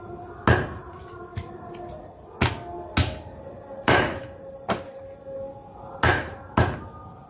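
A blade chopping raw chicken against a wooden log block: about eight sharp chops at irregular intervals, six of them loud.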